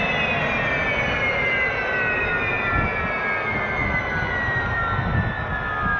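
Unlimited hydroplane's Lycoming T55 turbine winding down, its whine falling steadily in pitch as the boat slows, over rushing and slapping water against the hull.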